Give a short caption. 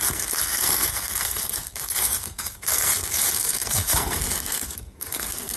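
Dry leaf litter, twigs and pine needles rustling and crackling as a hand rummages in the forest floor, picking chanterelle mushrooms.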